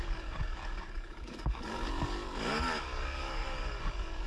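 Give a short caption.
Yamaha YZ250 two-stroke dirt bike engine revving up and down over and over as the bike is ridden hard along a dirt trail, with low wind rumble and sharp knocks and rattles from the bike over bumps.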